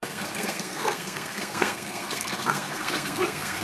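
Water running steadily: a constant rush of flowing water, left running as the cue this mini pig waits for before she will relieve herself.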